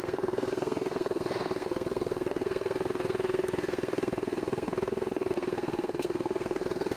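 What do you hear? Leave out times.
Mini bike's small single-cylinder engine idling steadily, an even, fast putter with no change in speed.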